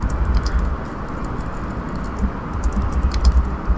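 Typing on a computer keyboard: a quick, irregular run of light keystroke clicks over a low steady hum.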